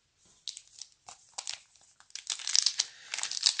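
Plastic trading-card pack wrapper crinkling as it is picked up and worked open: a few scattered crackles at first, growing denser about halfway through.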